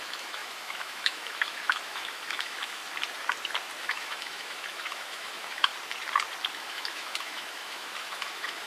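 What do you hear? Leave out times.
Tabby cat eating wet food from a plastic bowl: irregular wet, smacking clicks of chewing and lapping, scattered unevenly.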